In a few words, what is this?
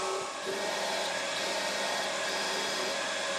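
lathe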